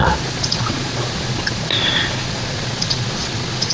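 About four faint, widely spaced clicks from a computer's mouse and keys, the sharpest about two seconds in, over low room tone.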